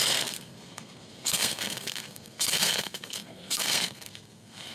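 Zippo MagStrike 5/16-inch ferro rod struck four times, about a second apart, each stroke a short scraping rasp that throws sparks onto the tinder.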